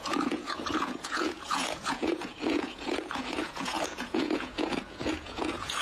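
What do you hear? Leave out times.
A person biting and chewing ice close to the microphone.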